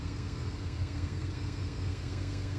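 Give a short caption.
Diesel locomotive idling steadily: a constant low rumble under an even hum.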